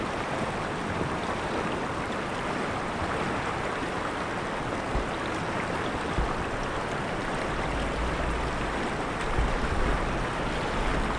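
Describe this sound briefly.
Steady rushing outdoor ambience, an even hiss.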